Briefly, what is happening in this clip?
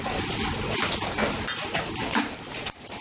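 Lapilli, small volcanic stones from an Etna ash fall, raining onto stone floor tiles: a dense, irregular run of sharp little clicks and clinks of hard grit landing.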